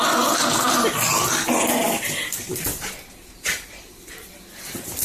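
A Pomeranian growling in rough, broken bursts as it tugs at a cloth garment during play, for about the first two seconds. It then goes quieter, with a couple of light knocks.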